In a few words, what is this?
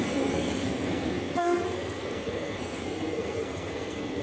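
passenger train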